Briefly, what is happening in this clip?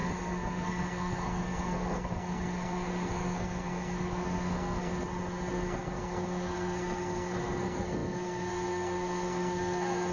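A ferry's engines and machinery running as a steady drone, with a deep hum and a higher tone held constant under a low rumble.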